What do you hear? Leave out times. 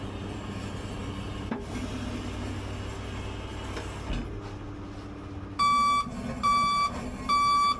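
Tow truck's engine running.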